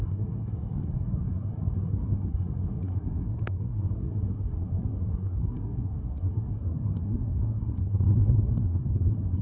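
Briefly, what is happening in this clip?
Steady low rumble of a car's road and engine noise heard from inside the cabin while driving.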